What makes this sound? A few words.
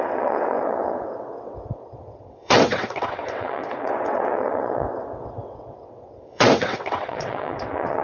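pistol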